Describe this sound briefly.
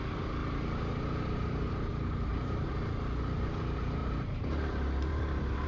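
Yamaha R15's single-cylinder four-stroke engine running under way as the motorcycle is ridden.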